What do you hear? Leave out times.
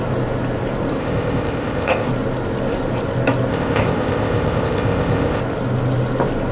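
Rui fish curry simmering in a pan on an induction cooker, with a steady low hum underneath. It is stirred with a wooden spatula, which knocks and taps against the pan at irregular moments, about fifteen times.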